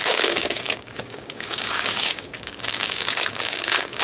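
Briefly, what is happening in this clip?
Trading-card pack wrappers crinkling and tearing as packs are opened by hand: irregular crackly rustles that come and go.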